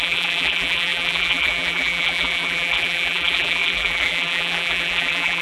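Handheld concrete cut-off saw cutting into a concrete slab: a high, steady whine over a grinding hiss, the pitch sagging briefly a little past halfway and then climbing back.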